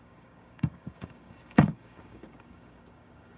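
A few short knocks: three quick ones about half a second in, then a louder one about one and a half seconds in, followed by a few fainter ticks.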